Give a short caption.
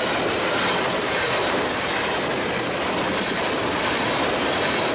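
A freight train's cars rolling past close by: a steady rumble of steel wheels on rail, with the clickety-clack of wheels passing over rail joints.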